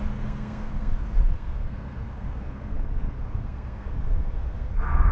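Cessna 172R Skyhawk's four-cylinder Lycoming IO-360 engine and propeller running as it rolls along the runway, a deep rumble. About four and a half seconds in, a brief burst of airband radio cuts in and ends with a squelch click.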